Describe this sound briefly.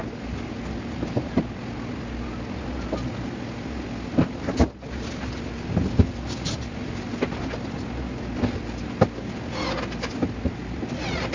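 Scattered light knocks and clicks of hands and tools working inside a wooden wardrobe cabinet, over a steady low hum.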